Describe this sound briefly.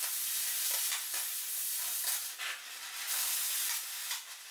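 Air carbon arc gouging on the steel blade of a John Deere 1010E forwarder.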